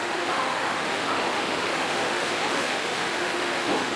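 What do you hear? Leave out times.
Automatic bottle capping and filling line running: plastic bottles clattering along the conveyors over a loud, steady mechanical din, with a couple of sharper clicks.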